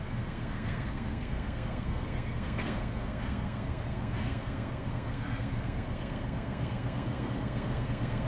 posunovaný vlak a hlas paní v hale
Roudnice nad Labem, Czech Republic, 15 July 2014